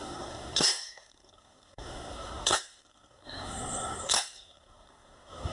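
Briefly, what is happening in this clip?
Air rifle shots, each pellet striking a metal pellet catcher lined with carpet tile to deaden the impact.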